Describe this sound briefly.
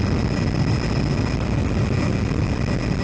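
Helicopter engine and rotor heard from inside the cabin.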